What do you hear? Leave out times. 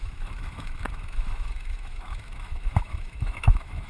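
Scott Scale RC 29 carbon hardtail mountain bike rolling down a rough dirt forest trail: a low rumble of tyres and trail noise with light rattling from the bike.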